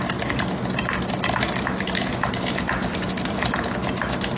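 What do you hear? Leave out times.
Typing on a custom aluminium ZealPC Zephyr keyboard fitted with lubed Zilent 65g silent tactile switches on a brass plate, under MT3 Godspeed keycaps: quiet keystrokes in runs.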